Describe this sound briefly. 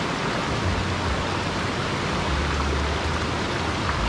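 Rocky mountain river rushing and splashing over boulders in small cascades: a steady, even wash of water noise.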